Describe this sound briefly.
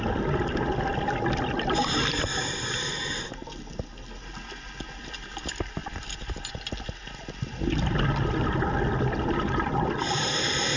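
Scuba diver breathing through a regulator underwater.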